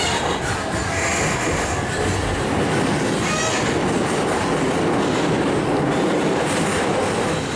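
Running noise of a JR East E531 series electric train heard from inside the passenger car by the doors: a steady rumble of wheels on the rails as the train travels.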